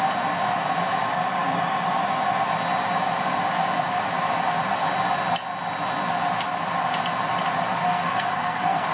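Household vacuum cleaner running steadily, its nozzle held close to a disassembled robot vacuum to suck out dust brushed from its sensors. The sound dips briefly about five seconds in.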